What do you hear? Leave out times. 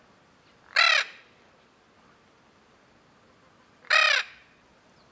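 Spix's macaw calling.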